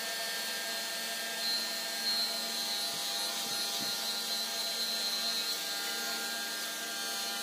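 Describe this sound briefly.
Cordless electric hair clipper running with a steady buzz as it cuts short hair at the nape and behind the ear.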